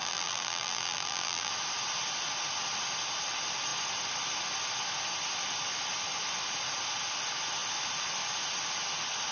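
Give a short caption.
Small electric jet fan (air blower) running steadily, blowing air to cool heated phones: an even rushing hiss with a faint high whine.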